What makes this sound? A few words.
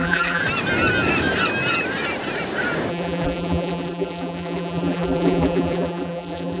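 waves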